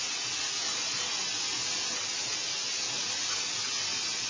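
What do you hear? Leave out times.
Steady hissing noise of automated connector assembly machines and vibratory bowl feeders running.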